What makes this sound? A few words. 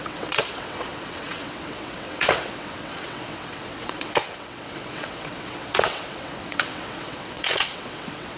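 raindrops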